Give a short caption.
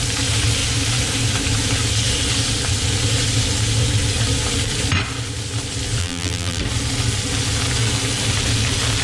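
Blackened red snapper fillets frying in butter in a nonstick pan, sizzling steadily.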